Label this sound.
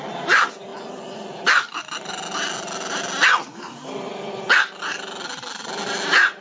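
dog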